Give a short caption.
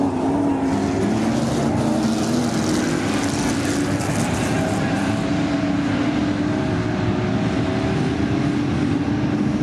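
A field of V8 dirt-track stock cars racing together, their engines running in a continuous drone of overlapping notes that rise and fall as the cars go through the turn and down the straight.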